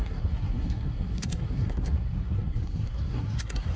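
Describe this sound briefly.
Steady low rumble of wind buffeting an action camera's microphone while riding, with scattered ticks and crunches from bicycle tyres rolling over a sandy dirt road.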